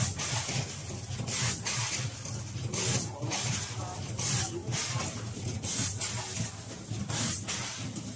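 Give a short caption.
Vertical form-fill-seal packaging machine running.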